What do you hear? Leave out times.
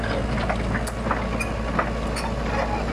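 Hitachi tracked excavator's diesel engine running steadily under load, with scattered knocks and clanks as its steel tracks and bucket work over felled logs.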